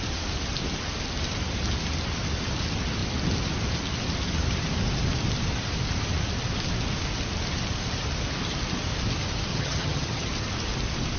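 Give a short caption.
Steady rain, an even hiss.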